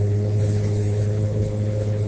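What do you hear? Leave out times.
Small boat's motor running steadily under way.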